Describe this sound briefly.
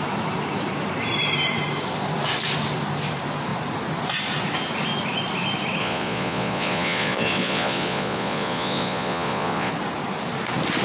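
Airsoft guns firing bursts of rapid automatic fire: three bursts.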